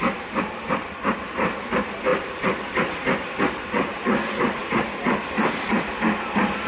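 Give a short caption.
Steam locomotive working hard.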